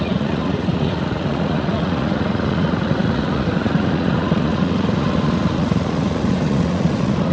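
Small engines of several children's mini go-karts buzzing steadily as they circle the track, with a brief thump about seven seconds in.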